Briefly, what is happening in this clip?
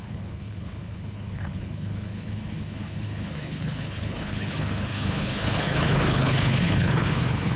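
Steady low outdoor rumble of traffic.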